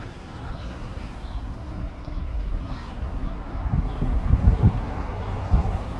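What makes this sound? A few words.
footsteps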